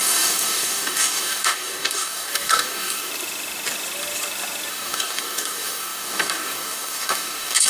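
Scattered light clicks and taps, a few of them sharper, as a soldering iron and tweezers work a solder tag on a tube radio's terminal strip.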